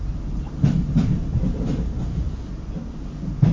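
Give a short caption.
Renfe series 470 electric multiple unit running, heard from on board: a steady low rumble with the wheels clacking over rail joints in two pairs of knocks.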